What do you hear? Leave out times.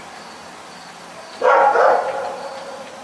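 Dog barking at night in short bursts.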